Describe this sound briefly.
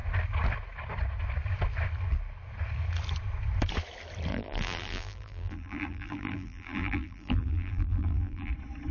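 Wind buffeting the microphone of a camera on a small sailing dinghy, a heavy rumble with water splashing and slapping against the hull.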